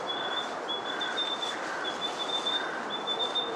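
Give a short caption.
Male narcissus flycatcher singing softly: a long run of short, high notes at an even pitch, opening with two louder sharp notes.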